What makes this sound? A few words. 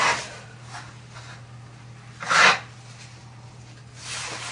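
drywall knife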